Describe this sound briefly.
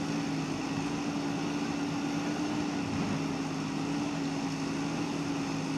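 JCB backhoe loader's diesel engine running steadily while the backhoe arm works.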